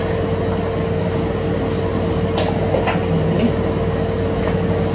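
Steady low room hum, with a few faint light clicks.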